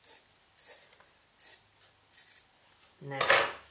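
Scissors cutting through T-shirt fabric: four short snips about two-thirds of a second apart.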